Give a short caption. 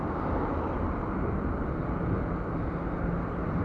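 Steady rumble of wind on an action camera's microphone and bicycle tyres rolling on asphalt while riding in street traffic, with car engines running close by.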